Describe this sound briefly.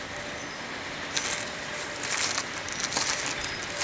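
Heavy demolition machinery running with a steady low hum.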